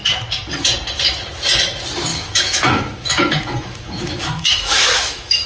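Irregular light metal clicks and knocks of pipe wrenches and fittings being handled on boiler pipework, with a short hiss about five seconds in.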